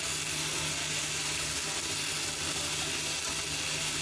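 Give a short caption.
Shishito peppers and chikuwa sizzling in a nonstick frying pan as they are stir-fried with chopsticks. A steady low hum runs underneath.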